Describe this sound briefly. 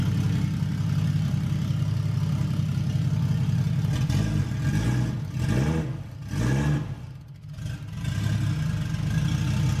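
Turbocharged Toyota 1JZ straight-six idling steadily, soon after its first start in over a month.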